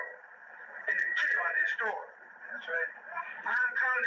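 A man's voice speaking in an archived 1994 audio recording played back, thin and narrow like a radio, with a steady high whine underneath.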